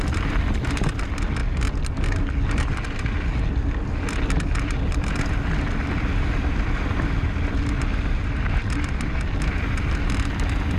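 Mountain bike ridden over a rocky dirt trail: wind buffets the microphone in a steady rumble, while the tyres crunch over gravel and the chain and frame rattle in many sharp clicks.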